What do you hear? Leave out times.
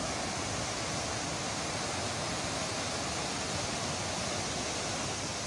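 Floodwater of the Bogatha waterfall and its river rushing steadily, swollen by heavy rain.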